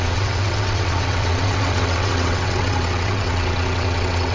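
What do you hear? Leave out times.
Diesel injection pump turning on a test bench: a steady mechanical running sound over a strong, constant low hum.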